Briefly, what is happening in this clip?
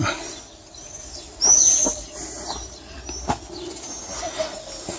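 Small birds chirping outdoors: scattered short, high notes throughout.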